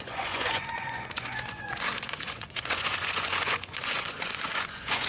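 Coarse salt poured over eels in a steel pot as they are cleaned, giving a dense crackling rustle of many small clicks.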